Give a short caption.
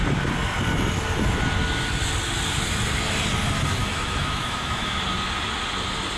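Airbus A320-family airliner's jet engines running on the runway ahead of takeoff.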